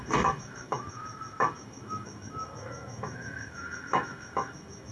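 Several sharp knocks and clinks, the loudest about a third of a second in and another at about four seconds, as the aluminium cover of a VW Golf five-speed transmission is handled and seated on the gearbox case. A cricket chirps steadily in a fast, even pulse behind them.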